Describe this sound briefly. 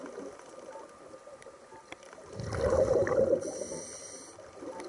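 Scuba breathing through a regulator underwater.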